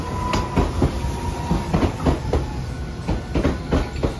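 Hiroden low-floor articulated tram passing close by, its wheels clacking over rail joints in a quick, irregular run of knocks over a low running rumble, with a steady high whine underneath.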